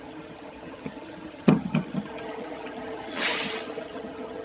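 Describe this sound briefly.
Steady low hum of a running forced-air electric shop heater.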